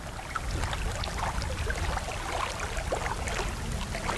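Small waves lapping against a rocky lakeshore, with many little plinks of water over a steady low rumble.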